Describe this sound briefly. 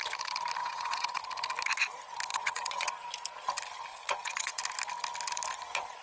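Screwdriver driving in the washing machine pulsator's centre screw.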